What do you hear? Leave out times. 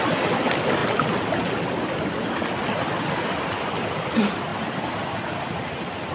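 Rushing water of a muddy stream pouring over rocks and rapids, a steady rush.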